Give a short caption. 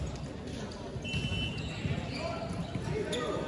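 Indoor volleyball rally: repeated sharp hits of the ball, with players' shouts and voices echoing in a large sports hall.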